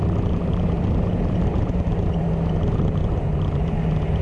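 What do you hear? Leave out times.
Loud, steady wind rush over the microphone of a bike-mounted action camera, with tyre and road rumble, as a road bike rolls at speed along an asphalt road.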